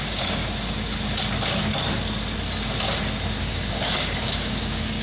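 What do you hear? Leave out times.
Caterpillar hydraulic excavator's diesel engine running steadily while it digs, with a series of short clanks and knocks from the bucket and arm working the soil.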